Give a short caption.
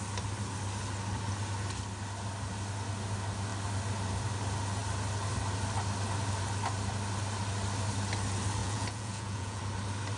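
Sautéed bitter gourd with scrambled egg and tomato sizzling in a pot as it is stirred with a wooden spoon, over a steady low hum.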